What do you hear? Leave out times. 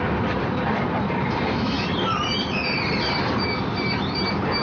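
Cabin noise of a Transjakarta Mini Trans city bus under way: steady engine, road and rattle noise.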